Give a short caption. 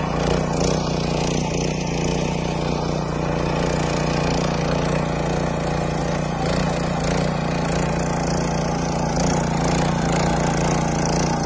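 Small 5.5 hp engine of a walk-behind rotary tiller running steadily under load as its tines dig through the soil.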